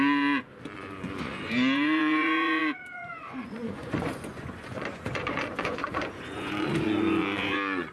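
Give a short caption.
Young cattle mooing: three long, loud calls.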